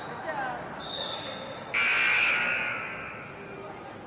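A referee's whistle sounds about a second in, held for just under a second. About two seconds in, the gym's scoreboard horn sounds, the loudest thing here, for about a second and a half before fading. Crowd and player voices carry on underneath in the large hall.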